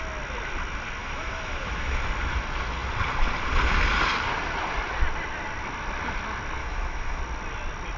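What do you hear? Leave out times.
Rushing river water around an inflatable raft.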